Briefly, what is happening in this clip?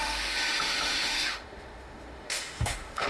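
Small cordless electric screwdriver whirring as it backs out screws from the miner's power-supply housing.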